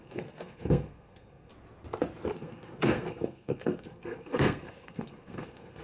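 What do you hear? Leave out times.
A cardboard shipping box being opened by hand: the packing tape along the seam is slit and the flaps are pulled back, giving a string of sharp cardboard scrapes and knocks with rustling between them.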